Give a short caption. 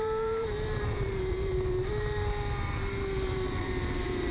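BMW S1000RR inline-four engine at high revs, around 11,000 to 12,000 rpm, with wind rush over the bike.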